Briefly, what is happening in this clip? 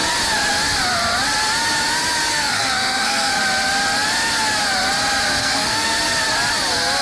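GEPRC Cinelog 35 cinewhoop's brushless motors and ducted propellers whining as it flies, the pitch of several tones rising and falling together with the throttle.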